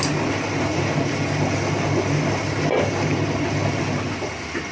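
Brass gas-welding-torch parts handled and set against each other: a light click right at the start and a sharper metallic clink about three seconds in, over a steady low hum.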